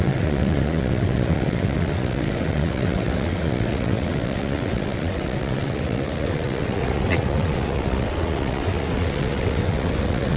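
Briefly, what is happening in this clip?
Steady rushing noise of ocean surf breaking on a sandy beach, mixed with wind on the microphone.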